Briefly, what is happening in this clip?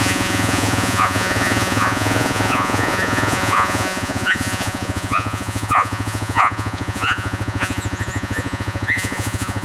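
Tree dogs barking at a treed cat.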